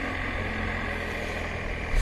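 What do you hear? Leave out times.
BMW GS Adventure motorcycle engine running under way.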